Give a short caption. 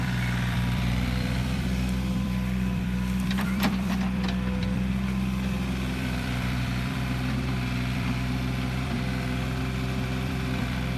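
Komatsu mini excavator's diesel engine running steadily while it works in the pond.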